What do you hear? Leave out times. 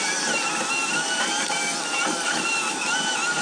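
John Deere 6155R tractor's six-cylinder diesel running steadily, heard from inside the cab as the front loader works.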